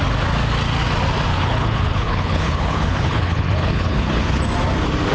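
Busy street-market ambience: a steady, loud low rumble with voices chattering in the background.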